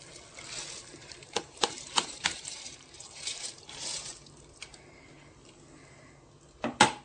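Soaked rice and toor dal poured from a container into boiling water in a pressure cooker: a wet, pattering hiss with small ticks for about four seconds. Near the end comes one sharp knock, the loudest sound here.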